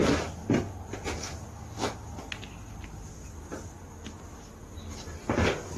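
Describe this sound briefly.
A 1cc Davies Charlton model diesel engine's wooden propeller being flicked over by hand: a series of short, irregularly spaced clicks, one per flick. The engine does not fire or run.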